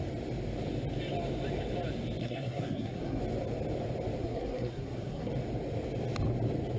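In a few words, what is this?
glider landing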